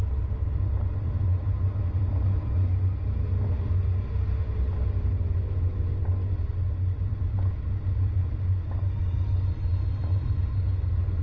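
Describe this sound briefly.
Steady low rumble of a car's engine and tyres on a wet road, heard from inside the cabin while driving.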